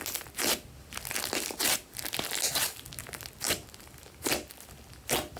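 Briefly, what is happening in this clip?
Green slime squeezed and pressed by hand, crackling softly with about five sharp pops as trapped air bursts out of it.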